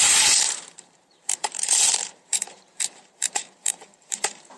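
Magazine of a cheap electric AK-47 BB gun being handled close to the microphone: a loud scrape, then a string of sharp, uneven plastic clicks, about two a second.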